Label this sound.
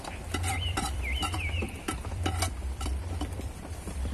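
frying food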